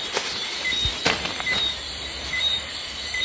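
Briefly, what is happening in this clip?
Night-time chirping of small creatures.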